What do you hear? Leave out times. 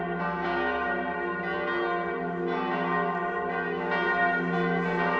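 Church bells ringing, several large bells sounding together, their strikes overlapping into a continuous peal with a strong low tone underneath.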